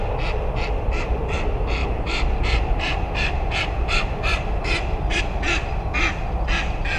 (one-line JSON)
{"title": "Berlin, NSG Bucher Forst - Bogensee, forest pond ambience", "date": "2021-02-28 18:30:00", "description": "(remote microphone: AOM5024/ IQAudio/ RasPi Zero/ LTE modem)", "latitude": "52.64", "longitude": "13.47", "altitude": "54", "timezone": "Europe/Berlin"}